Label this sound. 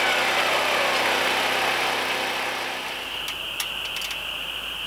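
miter saw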